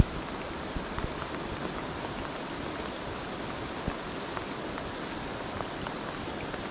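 Steady pouring rain falling on the surface of a river, with scattered close drops ticking and one sharper tap just after the start.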